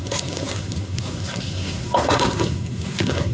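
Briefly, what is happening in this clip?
Irregular crunching and rustling: footsteps on dry, stony ground and a plastic sack being handled as litter is picked up and put into it. The bursts come in scattered groups.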